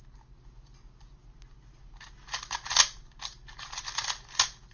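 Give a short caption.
Rubik's Speed Cube 2x2, a tiled plastic cube with a GAN core, being turned fast by hand in a speed solve: runs of quick plastic clicks from the layer turns.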